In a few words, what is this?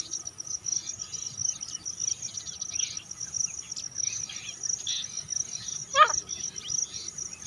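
francolin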